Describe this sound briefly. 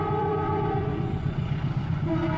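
Indonesian GE diesel-electric locomotive's multi-note horn sounding several long blasts, the 'semboyan 35' long-horn warning signal, over the rumble of its engine as it approaches.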